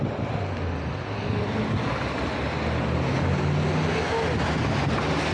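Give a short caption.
Wind buffeting the microphone of a moving electric scooter, over traffic and tyre hiss on a wet road.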